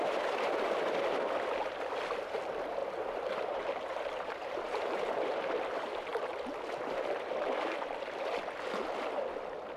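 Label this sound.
waves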